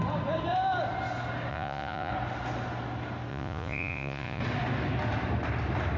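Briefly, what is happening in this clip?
Ice hockey rink sound: spectators' voices and shouts, with sticks and puck knocking on the ice and boards, over a steady hum from the arena.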